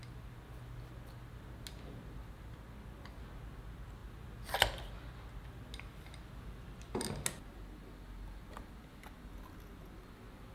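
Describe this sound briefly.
Hand-cranked eggbeater drill boring a small hole in a brass plate held in a metal vise.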